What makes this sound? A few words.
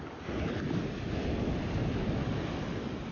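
surf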